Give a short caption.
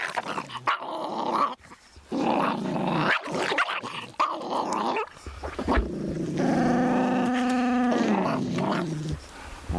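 A small Welsh Corgi–Spitz mix dog growling and snarling in several bouts at a larger dog approaching to greet it.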